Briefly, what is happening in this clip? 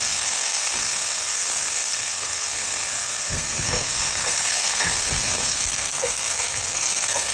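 Sliced porcini mushrooms and garlic sizzling steadily in oil in a cast-iron skillet.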